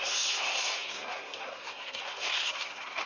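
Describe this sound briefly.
Busy roadside traffic noise: the hiss of passing vehicles rising and falling in several swells.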